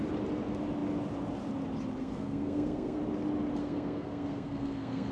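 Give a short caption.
City street traffic: a vehicle engine runs close by with a steady drone that wavers slightly in pitch, over a constant rush of traffic noise.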